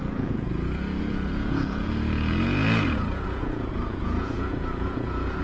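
Motorcycle engine revving up hard and rising in pitch, then dropping off sharply about three seconds in, in a stunt attempt (a wheelie). Engine and wind noise carry on after the drop.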